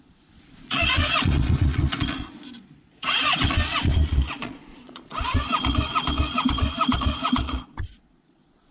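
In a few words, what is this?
ATV starter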